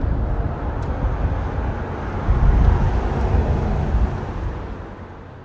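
Outdoor background noise: a low, uneven rumble without any distinct pitch, swelling about two and a half seconds in and then fading out toward the end.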